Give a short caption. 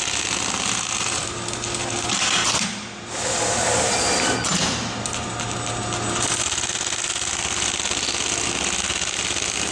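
JOOKE CNC template sewing machine quilting a down-jacket sleeve panel: a steady, rapid needle clatter.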